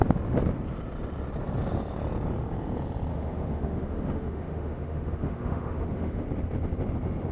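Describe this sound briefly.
Motorcycle running at road speed on a highway, engine drone mixed with wind rushing over the bike-mounted camera's microphone.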